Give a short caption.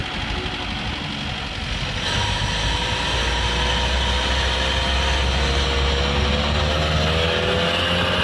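Austin Morris LD van's four-cylinder petrol engine running uncovered inside the cab while the van drives off.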